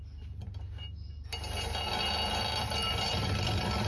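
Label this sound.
cordless drill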